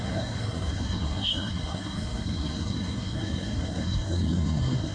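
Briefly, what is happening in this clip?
Steady low rumble of background noise.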